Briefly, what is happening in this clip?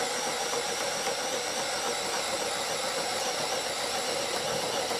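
Craftsman V20 brushless RP 1/2-inch hammer drill in low gear on a 2 Ah battery, driving a 2 9/16-inch bore bit. It spins up free with a motor whine.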